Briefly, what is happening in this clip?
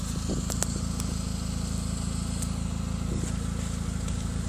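Saab 9-5 Aero's turbocharged engine idling steadily through a custom 3-inch turboback exhaust with two mufflers, a low, even exhaust note with no revving.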